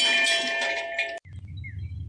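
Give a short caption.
Railroad grade-crossing warning bell ringing in rapid, even strokes while the gate arm rises, over a low rumble.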